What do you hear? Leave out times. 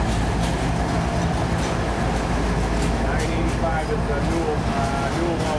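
A freight container train rolling past on the rails, a loud steady rumble with scattered sharp clicks from the wheels.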